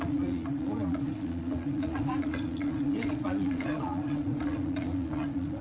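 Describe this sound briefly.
A wooden spatula scrapes and taps in a nonstick frying pan as chopped green onions sizzle over a gas burner, over a steady low hum.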